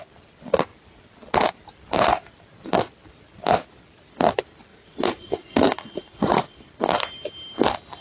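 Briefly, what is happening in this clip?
Close-miked crunching and chewing of a brittle food.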